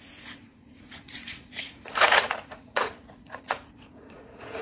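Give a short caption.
Plastic LEGO train cars and pieces being handled, clicking and clattering irregularly against the plastic track and the wooden floor, over a faint steady hum.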